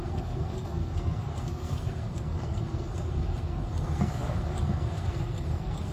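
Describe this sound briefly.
Howard Miller 612-437 mantel clock's movement ticking steadily with evenly spaced ticks, over a steady low rumble.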